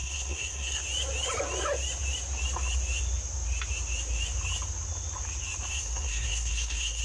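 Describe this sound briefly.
Outdoor ambience with animal calls.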